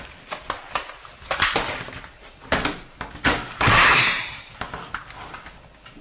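Computer keyboard being hammered by hand: a fast, irregular run of loud clacks and knocks in a small room.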